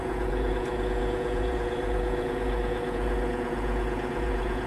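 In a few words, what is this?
dredger engine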